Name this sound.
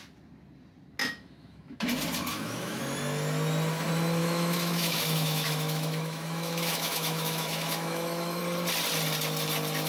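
juicer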